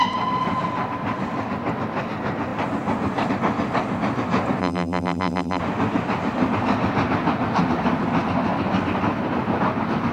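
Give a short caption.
Southern Railway N15 King Arthur class steam locomotive Sir Lamiel running with its train, a continuous rumble with a fast rhythmic pattern.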